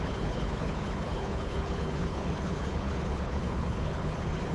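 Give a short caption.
Cruise ship engine room: MaK VM43C V-12 medium-speed diesel main engines running, a loud, steady mechanical din with a fine rapid pulse, several steady hums and a faint high whine.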